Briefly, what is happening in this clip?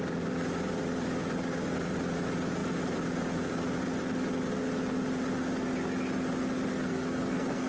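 Cessna 150's Continental O-200 four-cylinder engine and propeller running steadily in level flight, heard inside the cabin as a constant hum with a few fixed tones and no change in pitch.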